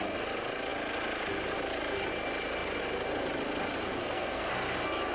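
Eurocopter EC135 air ambulance helicopter lifting off and climbing away. Its rotors and engines run steadily and loudly, with a steady high whine over the rotor noise.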